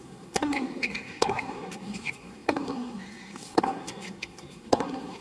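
A tennis ball bounced on a hard court before a serve: about five sharp bounces roughly a second apart, each with a short ringing echo.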